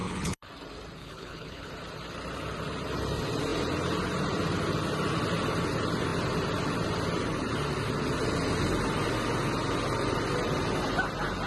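Diesel engines of two John Deere tractors, a 5405 4x4 and a 5410, running hard under load as they pull against each other in a tug-of-war. After a brief cut-out about half a second in, the engine noise grows louder over the next few seconds and then holds steady.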